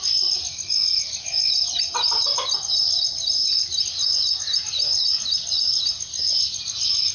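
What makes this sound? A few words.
chirping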